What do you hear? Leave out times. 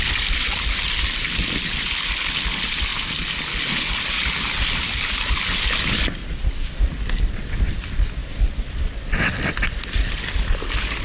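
Mountain bike tyres hissing through waterlogged grass and standing puddles, with a low rumble of wind and bumps on the camera microphone underneath.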